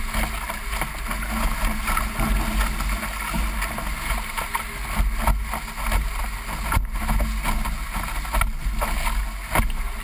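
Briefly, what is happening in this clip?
Wind buffeting the microphone over water rushing along the hull of a D-One sailing dinghy under way, with scattered sharp knocks of the bow meeting waves.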